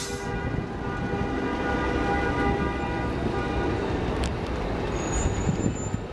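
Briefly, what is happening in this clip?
City street traffic with New York City transit buses and cars passing, engines running low.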